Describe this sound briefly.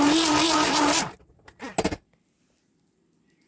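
Hand-held immersion blender running in a pot of boiled potatoes and broth, pureeing the soup. Its motor whine is steady, dipping slightly in pitch now and then as the blade takes the load.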